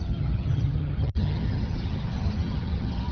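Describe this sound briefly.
Birds calling now and then, in short scattered calls, over a steady low rumble.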